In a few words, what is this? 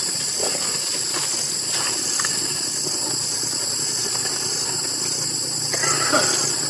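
insect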